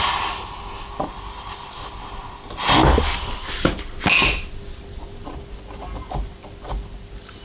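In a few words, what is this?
metal quenching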